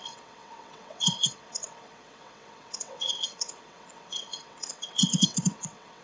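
Computer mouse clicking in short clusters, with a quicker, louder run of clicks near the end.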